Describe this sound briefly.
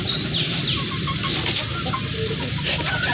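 Chickens clucking in the background, with short high calls that fall in pitch, over a steady low rumble.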